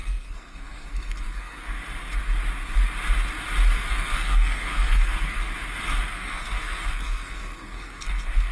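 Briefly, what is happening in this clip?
Mountain bike ride down a dirt and gravel trail: wind rumbling on the camera microphone over the hiss of tyres on loose ground, swelling and easing with speed. Two sharp knocks from the bike over bumps.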